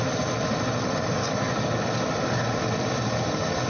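Steady background roar: a low rumble with hiss above it, even throughout, with no distinct knocks or events.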